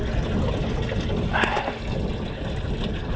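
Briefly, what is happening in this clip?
Wind buffeting the microphone over water lapping around a small boat, with three short splashes.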